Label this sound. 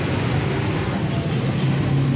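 vehicle engine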